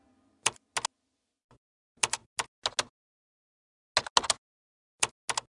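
A dozen or so sharp, short clicks, some single and some in quick groups of two or three, irregularly spaced, with dead silence between them.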